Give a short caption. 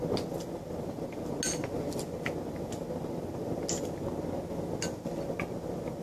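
A spoon clicking and scraping against a bowl, with chewing and biting between.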